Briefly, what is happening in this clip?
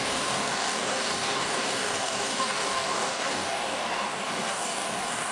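Inboard V8 engine of a 2008 Malibu Wakesetter 23 LSV wakeboard boat running steadily at idle, heard up close in the open engine compartment.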